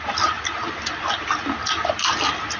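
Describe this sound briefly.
Close-up eating sounds: crispy fried snacks bitten and chewed, with irregular crisp crackles and mouth clicks.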